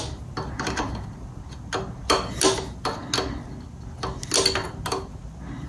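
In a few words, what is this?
wrench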